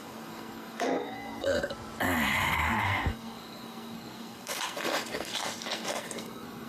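A loud, rough belch in three pushes about a second in, its pitch falling. A few seconds later comes chewing, with short crunchy crackles from crisp food.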